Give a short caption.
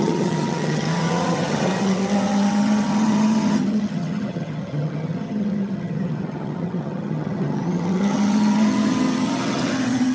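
Honda Civic Type R's naturally aspirated four-cylinder VTEC engine heard from inside the cabin, working hard on a track lap.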